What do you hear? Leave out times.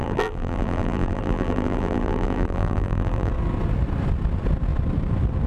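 Benelli 600i motorcycle's inline-four engine pulling under way.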